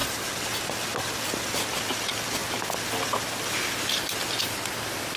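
Scattered light clicks and taps of a baitcasting reel's small metal washers and drag parts being handled on a metal tray, the sharpest click a little over half a second in.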